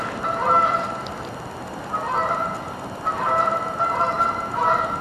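Repeated honking bird calls, several overlapping, with a lull about a second in before they pick up again.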